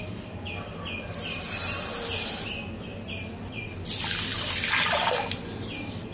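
Tap water running into a glass bowl of rice for about a second and a half past the middle, with a shorter, softer rush of water earlier. A small bird chirps over it again and again, about two short calls a second.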